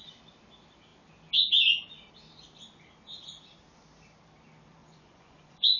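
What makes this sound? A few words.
bulbul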